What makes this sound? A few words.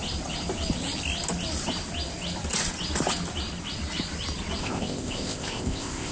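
animal call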